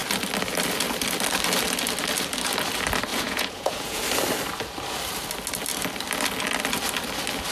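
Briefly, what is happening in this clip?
A plastic bag crinkling and rustling as ballast is poured and shaken from it into the hollow plastic dome of a pond bottom drain.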